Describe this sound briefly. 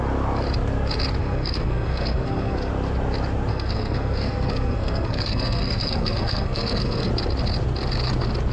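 Honda ADV150 scooter's single-cylinder engine running steadily under load as it climbs a rutted dirt trail, heard as a continuous low drone.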